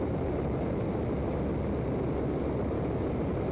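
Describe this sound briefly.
Open-cockpit Waco biplane in flight: the engine and propeller run steadily, blended with the rush of air over a camera mounted outside on the wing. Loud and unchanging throughout.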